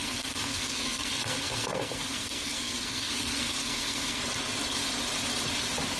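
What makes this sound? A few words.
frying food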